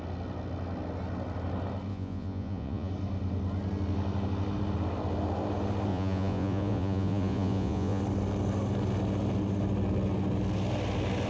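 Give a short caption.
Zeppelin NT airship's propeller engines droning steadily on the landing approach.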